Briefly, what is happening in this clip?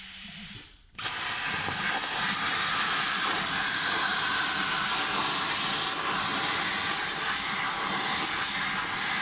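CNC plasma cutting torch hissing as it cuts sheet metal, in a series of short cuts.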